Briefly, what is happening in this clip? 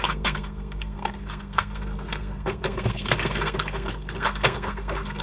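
Atari ST keyboard keys being pressed in quick, irregular clatters of plastic clicks.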